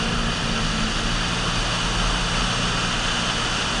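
Personal watercraft (jet ski) engine running steadily at speed, with water rushing and spraying along the hull.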